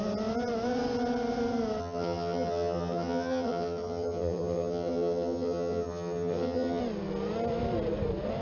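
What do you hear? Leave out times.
FPV quadcopter's brushless motors whining, the pitch rising and falling with the throttle through the flight.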